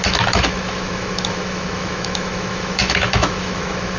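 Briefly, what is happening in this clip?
Computer keyboard typing: short clusters of keystrokes with pauses between them, as a URL is typed into a browser address bar. A steady low hum runs underneath.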